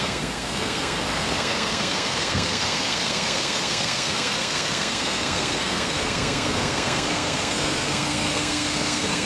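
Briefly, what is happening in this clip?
DAF XF truck engine running steadily while the tipper semi-trailer's body is raised hydraulically.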